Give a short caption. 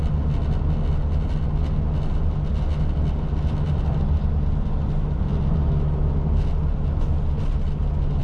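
City bus running at a steady pace, heard from inside the cabin: an even low engine and road rumble that does not change.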